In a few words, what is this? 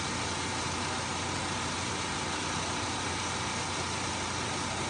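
diesel generator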